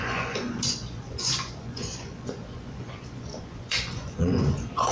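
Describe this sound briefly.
Close-miked eating sounds: chewing and mouth smacks on sausage and rice, with a few sharp clicks and scrapes of a plastic fork against the griddle tray.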